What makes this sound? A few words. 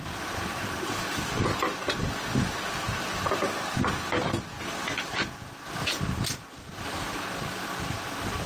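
orbital sander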